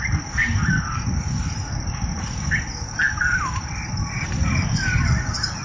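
Scattered short bird calls, a few sliding down in pitch, over a steady low rumble and a thin high-pitched whine.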